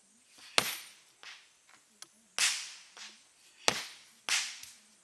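Sledgehammer striking rock: four sharp cracking blows about a second or two apart, with lighter knocks in between.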